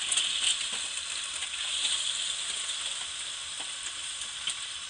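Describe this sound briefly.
Aluminium foil crinkling and rustling in irregular bursts as a foil-wrapped rack of ribs is pulled open by hand, with a few light clicks of metal tongs.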